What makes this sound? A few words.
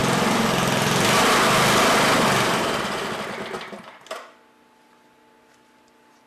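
small engine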